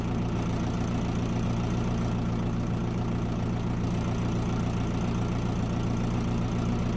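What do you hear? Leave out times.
One of the twin carburetted inboard engines of a Coronet Deep Sea 32 starting: a brief crank.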